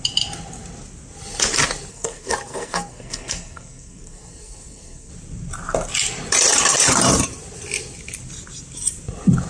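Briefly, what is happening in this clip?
Irregular clinks of small metal parts and plastic rustling as metal Geiger counter tubes and clip leads are handled.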